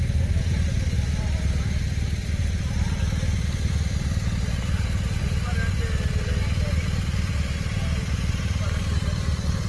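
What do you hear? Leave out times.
BMW GS motorcycle's boxer-twin engine idling with a steady low rumble, with faint voices of people around it.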